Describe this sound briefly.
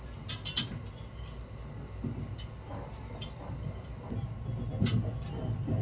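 Steady low rumble of the Cassiopeia sleeper train running, heard inside its dining car, with scattered light clinks of cutlery on a china plate.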